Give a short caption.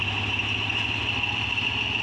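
Diesel locomotive engine running steadily at idle, with a constant high whine over the rumble.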